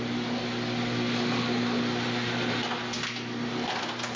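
Motorized dispensers of a prototype smoothie vending machine running with a steady hum while frozen fruit pieces drop through the funnel toward the blender jar; from about three seconds in, sharp clicks and knocks of pieces hitting the funnel and jar.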